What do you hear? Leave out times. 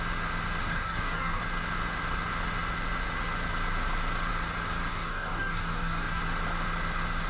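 Helicopter engine and rotor heard from inside the cabin: a steady, unbroken drone with a constant higher whine above it.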